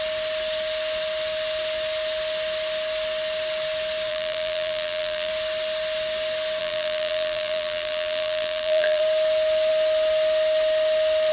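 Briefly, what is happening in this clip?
A steady, unwavering single tone over a hiss, the unexplained sound that the film's roommate searches for.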